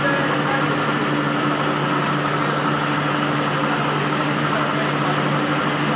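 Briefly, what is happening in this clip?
Wheat flour (atta) mill plant running: electric motors, belt drives and grinding mills make a loud, steady mechanical din with a constant low hum.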